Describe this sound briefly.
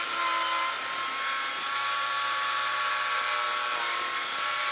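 Electric drill mounted in a plywood stand, driving a homemade 18 cm sanding disc.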